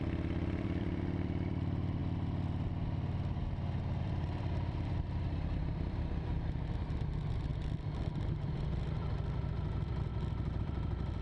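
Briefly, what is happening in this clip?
Motorcycle engine running while riding, heard from on the bike.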